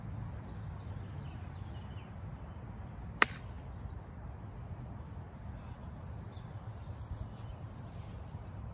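Golf iron striking the ball on a full swing: one sharp click about three seconds in.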